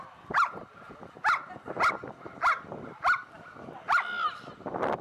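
German Shepherd dog barking steadily at the helper, about eight loud, sharp barks at an even pace.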